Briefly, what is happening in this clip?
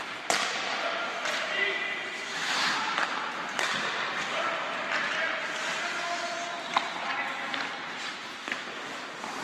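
Ice hockey practice in an indoor rink: skates scraping and carving on the ice, with sharp cracks of sticks striking pucks and pucks thudding off the boards and nets at irregular moments. Players' voices call out here and there.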